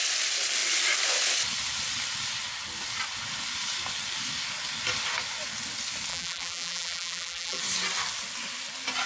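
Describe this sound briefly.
Marinated chicken pieces sizzling in oil and butter on a hot tawa, with the spatula scraping and clicking against the pan as they are stirred.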